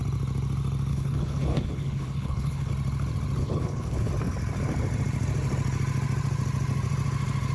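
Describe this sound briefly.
KTM 1290 Super Duke R's V-twin engine idling steadily through a full Akrapovic titanium exhaust system.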